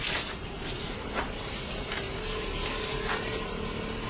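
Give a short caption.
Sheets of paper being handled and shifted by hand: soft rustling with scattered sharp crackles and ticks over a steady background hiss.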